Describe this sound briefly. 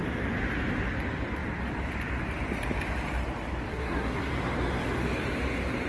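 Passing road traffic.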